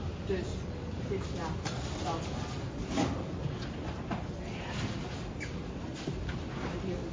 Soundscapes > Indoors
iPhone 6 stereo recording of Dutch walla in a busy bookshop. Cash register can be heard.